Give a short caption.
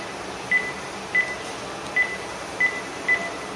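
Panasonic cordless phone handset's keypad beeping as a number is dialled.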